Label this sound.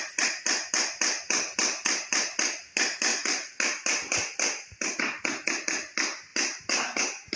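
tile tapping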